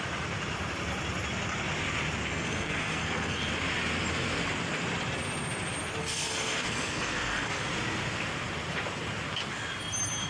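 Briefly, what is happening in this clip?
Steady road traffic noise from passing buses, trucks and other vehicles.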